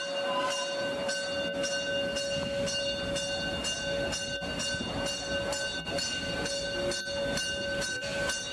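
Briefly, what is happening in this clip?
Molli narrow-gauge steam tank locomotive 99 331 running slowly around its train: a steady high whine and hiss.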